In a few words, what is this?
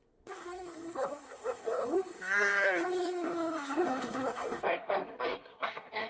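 goose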